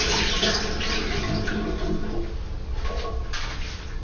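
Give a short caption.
Hands rubbing and kneading something in a white bowl: a coarse, gritty scraping.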